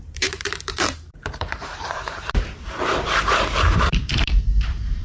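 Sheets of a paper pad rustling and flicking with a quick run of crisp crackles, then a hand rubbing back and forth across the paper with a rough, scratchy hiss.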